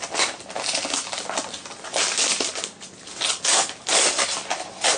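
Gift wrapping paper rustling and crinkling in uneven bursts as a small wrapped box is unwrapped by hand.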